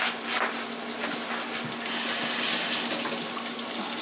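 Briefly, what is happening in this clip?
Battered green pepper rings frying in a Farberware countertop deep fryer.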